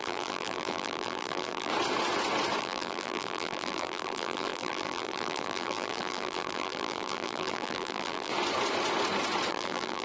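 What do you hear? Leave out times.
Automatic chewing gum machine running steadily, its mechanism making a loud, fast, even clatter.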